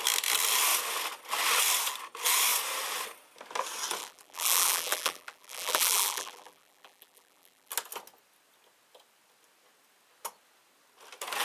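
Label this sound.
knitting machine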